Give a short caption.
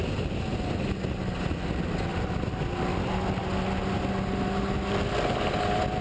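Locost club racing car's engine running hard at race pace, its note climbing slowly through each gear and dropping back at the shifts, under heavy wind rush in the open cockpit.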